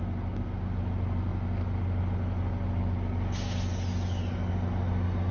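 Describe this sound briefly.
EMD GP40PH-2 diesel-electric locomotive's 16-cylinder two-stroke engine running with a steady low drone as it passes close along the platform.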